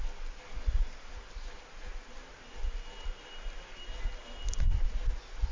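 A pause on a video call with no one speaking: only low, uneven rumbling noise from an open microphone, swelling briefly about half a second in and again near the end, with a faint thin tone for about a second midway.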